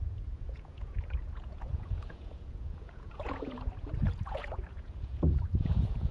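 Wind rumbling on the microphone of a camera on a kayak's bow, with water moving around the small boat. A brief wavering sound comes near the middle, and a single knock about two-thirds of the way in is the loudest moment.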